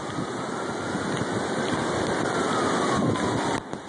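Hurricane wind and rain on a phone microphone: a steady rushing noise that builds gradually, with a faint whistle falling slowly in pitch through it. A single sharp click near the end.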